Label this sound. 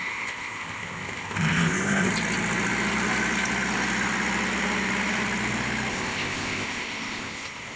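backhoe loader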